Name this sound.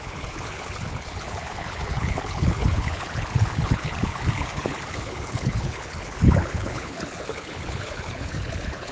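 water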